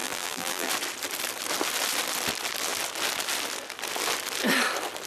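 Plastic wrapping on bundles of yarn balls crinkling and rustling as an armful of them is carried and shifted, with many irregular crackles.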